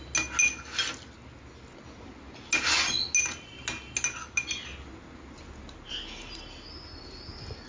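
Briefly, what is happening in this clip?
Steel spoon clinking and scraping against a small glass bowl as semai payesh is scooped up: scattered sharp clinks that ring briefly.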